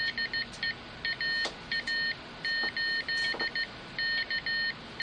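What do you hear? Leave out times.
Morse-code-style beeping: high tones keyed on and off in a pattern of short and long signals, over a steady hiss, with a few faint clicks.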